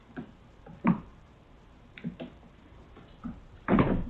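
Cats moving about in play, making scattered light knocks and taps, with a louder, longer thump about four seconds in.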